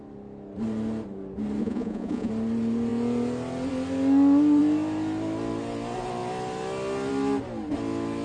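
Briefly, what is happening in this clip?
Ferrari 250 GTO's 3.0-litre V12 driven hard on track, heard from inside the cockpit.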